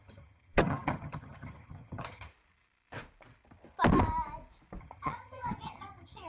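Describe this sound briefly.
Plastic water bottles flipped and landing on a tabletop.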